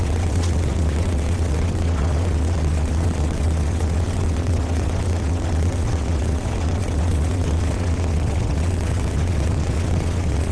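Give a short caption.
Motorboat engine running loud and steady at cruising speed, with the rushing hiss of the churning wake behind the stern.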